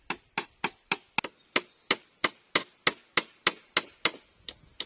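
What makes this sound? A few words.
wood chopping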